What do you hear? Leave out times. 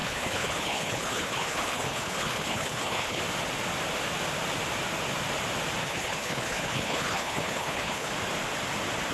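Fast mountain river rushing over boulders: steady, unbroken white-water noise.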